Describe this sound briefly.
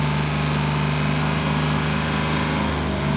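A tractor's diesel engine running steadily as the tractor drives along the road pulling a trolley, heard close up from the driver's seat. The engine note shifts slightly in pitch a few times.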